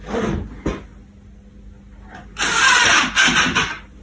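Cordless drill driving a 4 x 30 mm screw up into the underside of a wooden floating shelf: a raspy burst of just over a second, starting a little after halfway.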